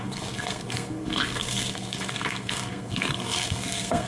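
Bare hands kneading soft masa dough in a glass bowl of melted lard, giving irregular short wet squelches, about two a second.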